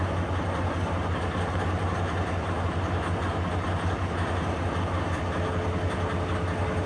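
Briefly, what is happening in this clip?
Plymouth switcher locomotive's engine running with a steady low hum as it pulls a caboose up and stands idling.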